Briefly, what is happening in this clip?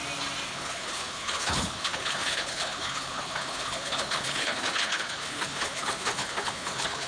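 Raptor side-loading recycling truck working its automated arm with the engine running and a steady whine underneath, while bins are lifted and tipped.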